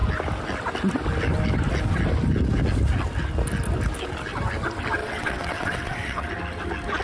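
A flock of mallards quacking and chattering on the water, many short calls overlapping throughout, with a low rumble about two seconds in.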